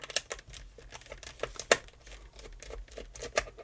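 Small plastic clicks and scratching from a gaming headset's ear cups being handled and worked with a small screwdriver during disassembly. A sharper click comes about two seconds in and another near the end.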